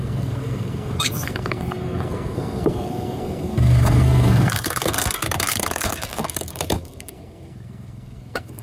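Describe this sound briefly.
A car tyre rolling over plastic phone cases and other small objects, crushing them in several bursts of cracking and crunching, with the car's engine running low underneath.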